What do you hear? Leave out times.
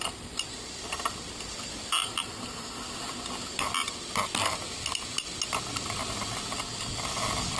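Bicycle and its handlebar-mounted camera rattling.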